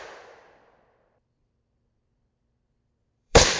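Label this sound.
rifle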